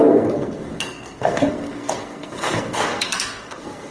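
Steel sockets and a wrench clinking and rattling in a socket-set case as one is picked out and fitted: a loud metal clank at the very start, then lighter, irregular clinks and clatter.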